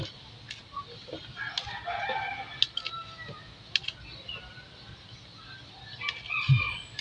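A rooster crowing, once about one and a half seconds in and again near the end. Short knocks as saba bananas go into a metal cooking pot, and a loud thump about six and a half seconds in.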